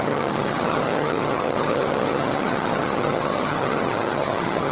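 Steady rushing noise with a faint low hum underneath, unchanging throughout.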